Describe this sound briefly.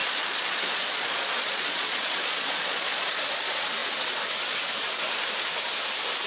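Thin waterfall splashing steadily down a rock face onto rocks and into a pool: a constant, even hiss of falling water.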